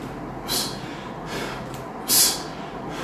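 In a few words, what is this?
breathing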